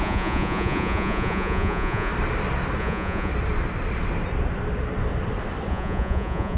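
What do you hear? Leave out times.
Twin-engine jet airliner on final approach passing low overhead.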